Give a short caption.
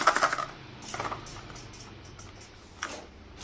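Small cardboard candy boxes handled by gloved hands: scattered faint taps.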